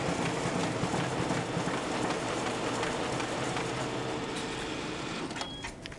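RISO ComColor GL9730 inkjet printer running at full speed, printing single-sided at about 160 pages per minute: a steady mechanical whir with a fast run of paper-feed clicks, easing off near the end.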